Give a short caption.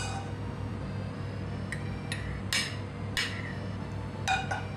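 Metal spoon clinking against a frying pan and a china plate as vegetables and sauce are spooned out: about eight sharp clinks with short ringing, irregularly spaced, over a steady low hum.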